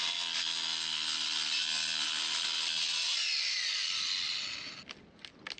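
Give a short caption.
Small angle grinder running against the old wooden hull planking.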